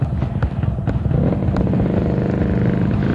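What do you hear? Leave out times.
Motorcycle engine running at low speed with scattered light clicks.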